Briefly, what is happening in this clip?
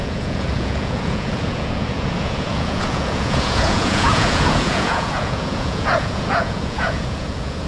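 Small Pacific Ocean waves breaking and washing up the sand in repeated surges, with wind rumbling on the microphone.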